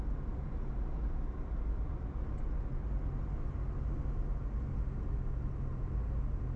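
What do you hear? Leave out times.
Toyota AE86 Sprinter Trueno's engine running at steady cruising revs, with road noise, heard from inside the cabin.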